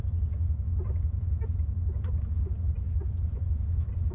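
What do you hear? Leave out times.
A loud, steady low rumble that does not change throughout, with faint small ticks above it.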